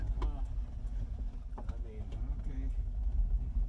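Classic Fiat 500 driving, heard from inside its small cabin: the rear air-cooled two-cylinder engine and road noise make a steady low drone.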